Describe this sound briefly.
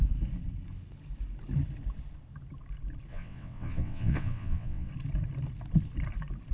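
Kayak paddle strokes dipping and splashing in calm water, over a low rumble of wind on the microphone.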